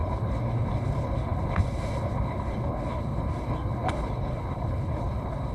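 Two sharp clicks about two seconds apart, the first much louder, over steady outdoor background noise with faint bird chirps.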